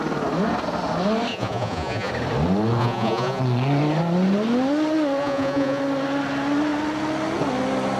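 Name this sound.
rally car engine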